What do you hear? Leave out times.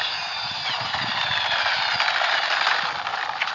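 A plastic toy army truck rolling across rough concrete after being pushed and released, its wheels and gearing making a whirring rattle that builds.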